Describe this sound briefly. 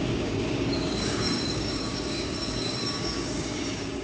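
SCM Sigma 65C beam saw running: a steady mechanical noise.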